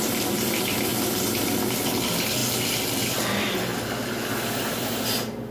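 Kitchen sink tap running, water splashing as a cup is rinsed under it; the water shuts off about five seconds in.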